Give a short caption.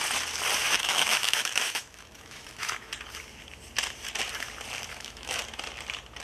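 Baking paper crinkling and rustling as it is handled around a white enamel tray.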